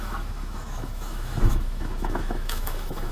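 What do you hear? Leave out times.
Cardboard box being opened by hand: the lid and flaps are lifted and folded back, with light rustling of card and a few soft taps and scrapes.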